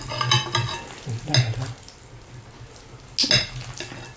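Crunchy snack food crackling close to the microphone, with a sharp click at the start and another about three and a half seconds in.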